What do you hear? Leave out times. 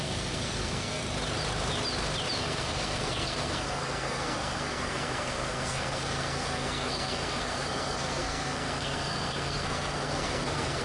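A vehicle engine idling with a steady low hum. Small birds give short, high, downward-slurred chirps in scattered clusters over it.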